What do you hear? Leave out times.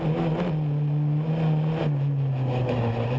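Off-road rally buggy's engine heard from inside the cockpit, driven hard on a dirt stage. The engine note climbs and drops again and again with throttle and gear changes, with a few sharp knocks.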